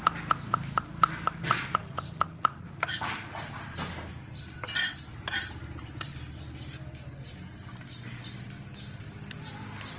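Cleaver chopping garlic on a wooden chopping board, about four quick chops a second, stopping about two and a half seconds in. Then scattered knocks and scraping as the blade sweeps the minced garlic off the board.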